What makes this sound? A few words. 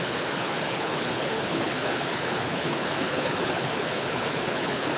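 rain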